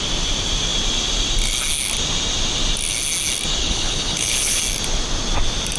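Fly reel's click-and-pawl ratchet buzzing in four short pulls of about half a second each, about one every second and a half, as line is pulled off the reel. A steady high whine runs underneath.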